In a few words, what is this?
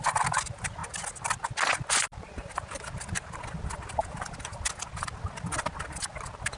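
paper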